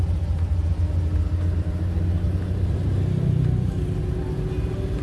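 A motor vehicle running steadily, its engine and road noise giving a heavy low rumble, with a faint engine tone rising slowly over the last couple of seconds as it speeds up.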